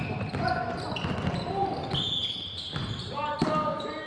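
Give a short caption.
Indoor basketball game heard from courtside: players and onlookers talk and shout over the thud of a basketball bouncing on a wooden gym floor, all echoing in a large hall.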